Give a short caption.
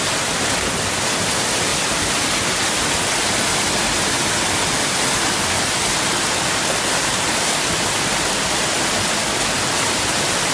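Creek water pouring over a low concrete weir and churning in the pool below: a steady, unbroken rush.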